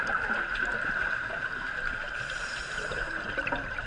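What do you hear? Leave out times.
Scuba diver breathing underwater through a regulator.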